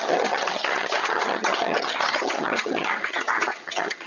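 A small audience clapping in a classroom, a dense patter of many hands that thins out near the end.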